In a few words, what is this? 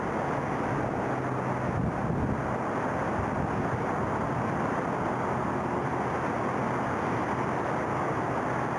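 ambience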